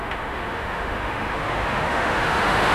Passage of cars on the bridge, recorded from adjacent pedestrian footbridge with Zoom H5+MSH-6
France métropolitaine, France, 7 January 2022